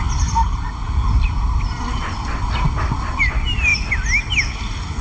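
Outdoor bush ambience: a steady low rumble, with a few quick, high bird chirps about three and a half to four and a half seconds in.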